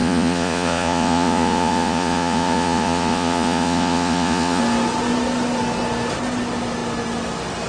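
An engine running steadily at constant speed, a continuous hum that dips briefly a few times.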